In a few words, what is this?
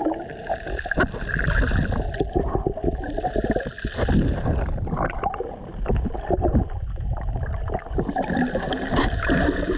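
water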